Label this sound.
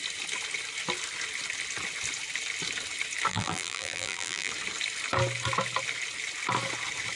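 running water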